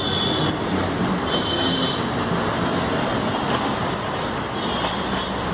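Steady road traffic noise: a continuous mix of passing vehicles.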